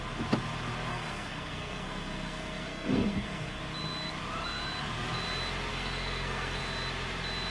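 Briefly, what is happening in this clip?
2015 Toyota RAV4 idling with its CVT in gear, heard from inside the cabin while the selector is worked through its positions to flush fresh transmission fluid through the valve body.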